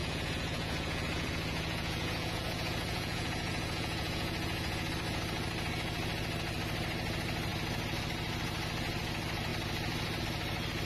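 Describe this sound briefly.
Sawmill running steadily as its blade rips a log into boards, a constant machine drone with no pauses or changes.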